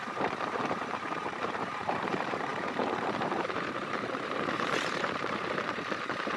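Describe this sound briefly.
A vehicle's engine running steadily while driving along a dirt track, with rumbling road noise and occasional knocks.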